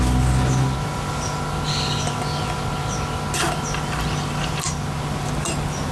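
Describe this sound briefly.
Brass parts of a kerosene pressure stove being handled and fitted by gloved hands, giving scattered sharp metal clicks and taps.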